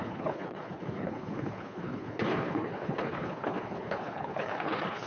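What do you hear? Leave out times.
Aerial fireworks shells bursting: a string of sharp booms.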